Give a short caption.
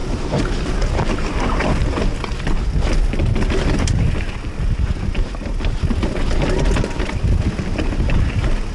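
Specialized S-Works 29er mountain bike ridden hard down a rocky trail and stone steps: tyres, chain and frame knock and rattle over the rock, with wind rushing over the action camera's microphone.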